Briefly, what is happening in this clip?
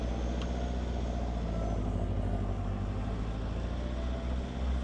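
Four-wheel drive on a dirt bush track.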